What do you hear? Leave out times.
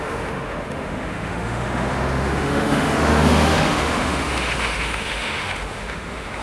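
Cars passing on a wet, slushy road, their tyre noise swelling and fading.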